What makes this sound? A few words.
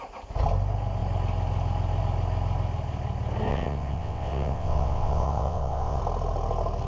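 diesel engine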